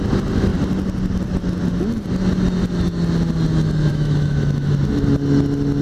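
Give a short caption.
Motorcycle engine under way at road speed, its note rising and falling slowly with the throttle, over a steady rush of wind noise.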